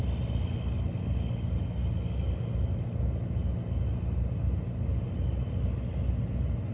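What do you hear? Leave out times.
Squid-fishing boats' engines running at speed, a steady low rumble with a faint hum over it.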